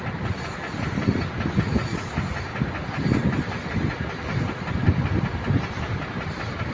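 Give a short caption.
Siphon-cup air spray gun hissing steadily as compressed air atomises paint, with an uneven low rumble underneath.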